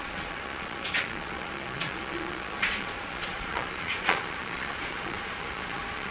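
A paintbrush dipped and tapped against a metal bowl of white paint: about nine short light clicks and knocks at irregular spacing. Under them is a steady mechanical hum.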